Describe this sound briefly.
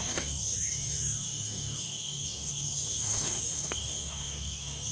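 Steady high-pitched chorus of insects.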